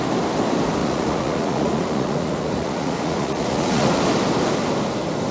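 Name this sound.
ocean surf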